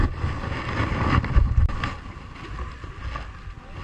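Wind buffeting the microphone aboard a small boat at sea, with a low rumble and gusty surges. About two seconds in it drops abruptly to a quieter, even hiss with a few small knocks.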